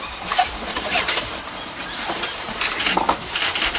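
Forest ambience: scattered short bird chirps over a steady high insect hiss, with a quicker run of ticks near the end.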